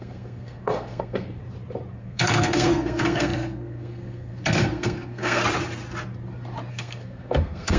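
Metal baking trays of cookie dough scraping and clattering as they slide onto the wire racks of a wall oven, in two main bouts, then a thud near the end as the oven door shuts. A steady low hum runs underneath.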